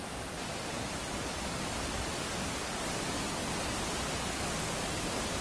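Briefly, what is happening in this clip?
Steady rushing of a powerful high waterfall, an even hiss across all pitches.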